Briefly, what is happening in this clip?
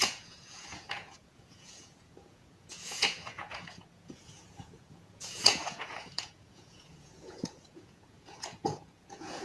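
Scattered small handling sounds with quiet gaps.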